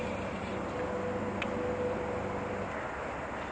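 A steady low motor drone with a faint steady whine above it, fading out about two and a half seconds in, and a single sharp click about halfway through.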